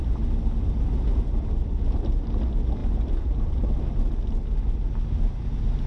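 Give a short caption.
Car driving on a wet road, heard from inside the cabin: a steady low rumble of road noise with a low engine hum.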